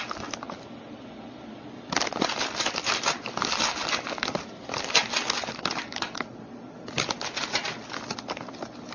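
Crinkling and rustling of packaging being handled, in three bouts of a few seconds each, with quieter gaps between them.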